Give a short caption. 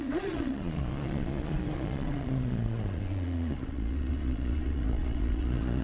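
Sport motorcycle engine accelerating and easing off again and again.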